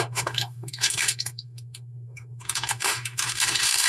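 An X-Acto craft knife slitting a cardboard booster box, with a few sharp clicks and scrapes, then the crinkle of black plastic parts packets being handled and pulled open over the last second and a half.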